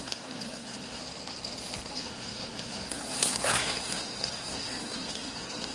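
Thin Bible-paper pages being turned by hand, with the loudest rustle of a page turn about three and a half seconds in and a smaller one near the end, over a faint steady hum.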